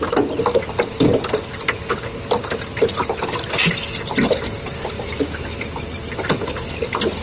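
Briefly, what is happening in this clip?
Small waves lapping and slapping against the hull of a small fishing boat, with irregular knocks and clicks throughout.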